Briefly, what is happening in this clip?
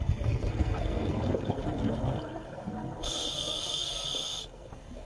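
Scuba breathing through a regulator underwater.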